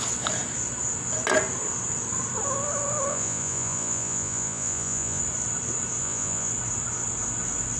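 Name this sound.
insects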